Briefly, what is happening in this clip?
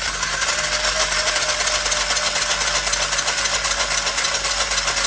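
Small DC motor and plastic gearbox of a toy monkey overdriven at 31 volts, running flat out with a loud, steady buzzing rattle as its arms spin.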